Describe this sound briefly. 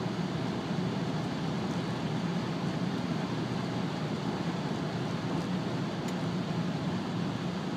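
Cabin noise of a 2016 Škoda Octavia III 2.0 TDI four-cylinder turbodiesel at full throttle above 200 km/h: steady wind and road roar over the engine hum.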